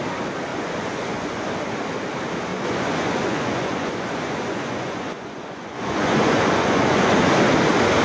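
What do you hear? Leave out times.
Rushing roar of a torrent in flood.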